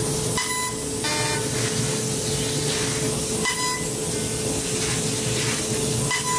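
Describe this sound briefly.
12 kW fiber laser cutting machine cutting 12 mm carbon steel plate: a steady hissing of the cut and gas jet over a steady hum.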